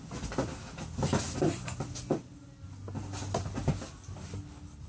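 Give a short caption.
A dog and a rooster play-fighting on a leather couch.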